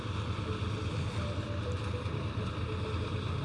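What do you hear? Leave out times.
Combine harvester running with its grain-unloading auger working, together with a tractor's engine beside it, making a steady low drone with no change.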